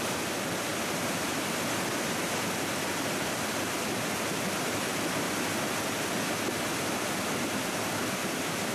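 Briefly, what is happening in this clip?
Debris flow of muddy slurry and rock surging down a moraine channel, a steady, loud rushing noise.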